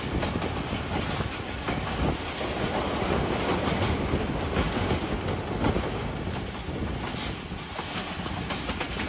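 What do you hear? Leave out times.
Passenger train running at speed: a steady rumble of wheels on rails with clickety-clack over the rail joints, as the train crosses a railway bridge.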